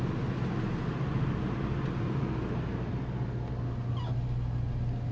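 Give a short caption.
Steady low hum under a rushing background noise, from the refrigerated display coolers and store equipment.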